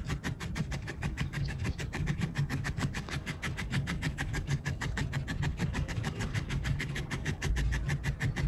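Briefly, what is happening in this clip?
Felting needle jabbing rapidly into white wool roving on a cloth-covered felting pad.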